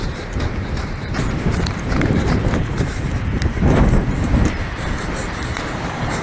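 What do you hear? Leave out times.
Wind rumbling on the camera microphone, gusting unevenly.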